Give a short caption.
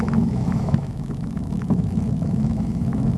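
Jet ski running at speed through choppy water: a steady, low, muffled rumble of engine and hull with water rushing past, and occasional sharp knocks as the hull slaps the chop.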